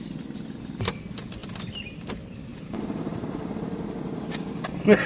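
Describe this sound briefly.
A boat's engine running on the water.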